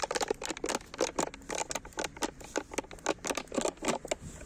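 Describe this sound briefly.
A German Shepherd chewing and tugging at a plastic bottle.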